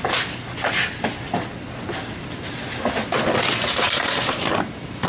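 A sheet of paper being picked up and handled, with light rustling and taps in short clusters, busiest about three seconds in and again near the end.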